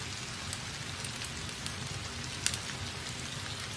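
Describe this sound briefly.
Pen writing on paper: irregular small taps and scratches as the words are written, over a steady low room hum.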